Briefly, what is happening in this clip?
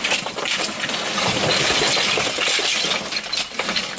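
Flat pieces of natural stone cladding clattering and clinking against each other as they are thrown from a truck bed onto a heap of stone, a dense run of knocks with a couple of short lulls.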